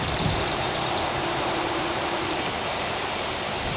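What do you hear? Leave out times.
Summer insects in open country.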